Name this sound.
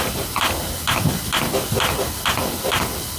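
screwdriver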